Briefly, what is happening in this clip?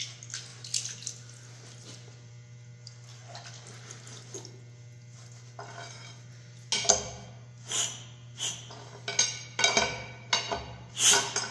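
Metal wrench clanking and clicking against a locked-up Kia four-cylinder diesel engine as it is barred over by hand, in scattered bursts with pauses between. The engine is seized, with rust in one cylinder soaked in an ATF and xylene penetrant. A steady low hum runs underneath.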